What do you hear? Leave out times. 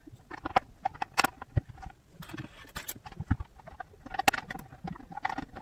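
Small plastic 3D puzzleball pieces clicking and tapping irregularly as they are handled and pressed into place on the ball.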